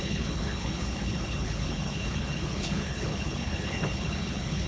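Cabin noise of a parked Airbus A320-232: a steady low rumble with thin constant high-pitched whines over it, and a faint click about three seconds in.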